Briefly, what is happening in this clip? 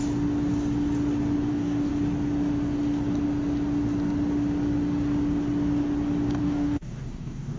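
Steady low hum of a large ferry's engines and machinery, heard inside the ship.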